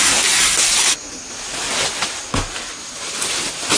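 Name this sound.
rustling leaves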